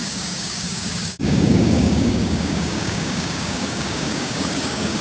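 Steady rain falling, a continuous hiss. After a sudden break about one and a half seconds in, it comes back louder with a low rumble that eases off within a second or so.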